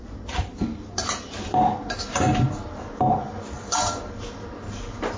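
Thepla dough being kneaded by hand in a stainless steel bowl: the steel bowl clanks and rings several times as the dough is pushed and turned against it.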